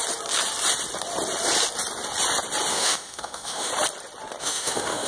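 Footsteps crunching through dry leaves and brush, with twigs and branches scraping and snapping against clothing in an uneven crackle.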